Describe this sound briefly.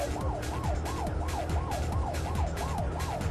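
Emergency-vehicle siren in rapid yelp mode.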